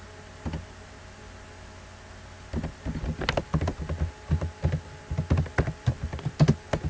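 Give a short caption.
Typing on a computer keyboard.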